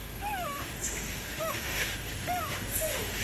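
Baby macaque giving a string of short, squeaky whimpering calls, each rising and falling in pitch, about one or two a second.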